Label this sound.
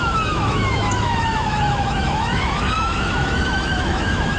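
siren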